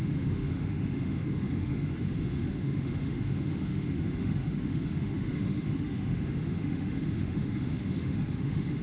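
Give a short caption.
Steady low rumble of jet engine and airflow noise heard inside an airliner's cabin from a window seat beside the turbofan engine, with a faint steady whine above it, as the plane descends to land.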